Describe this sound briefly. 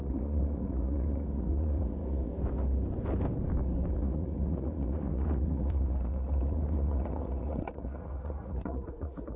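Wind buffeting the microphone of a camera riding along on a moving bicycle, a heavy low rumble.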